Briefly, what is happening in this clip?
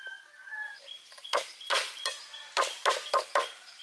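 A large knife chopping on a wooden cutting board, cutting through lemongrass stalks and red chillies.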